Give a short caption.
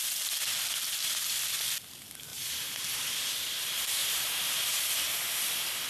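Food sizzling and frying in a cast iron skillet over campfire coals: fat rendering and crumbled meat browning, stirred now and then with a wooden stick.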